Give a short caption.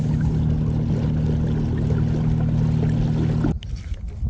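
A small motor running with a steady low hum.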